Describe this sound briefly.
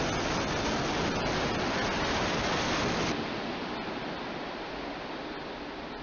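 Starship prototype's Raptor rocket engines firing in the landing burn, a loud steady rushing noise.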